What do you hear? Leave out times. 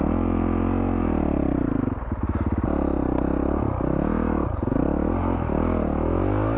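Honda CRF450RL's single-cylinder four-stroke engine, breathing through a Yoshimura RS-4 full exhaust, revving up and down over and over as the bike is ridden off-road.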